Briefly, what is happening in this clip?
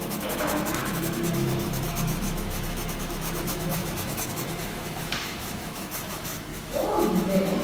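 Tip of an orange coloring pen scratching on paper in rapid back-and-forth strokes as a drawing is shaded in.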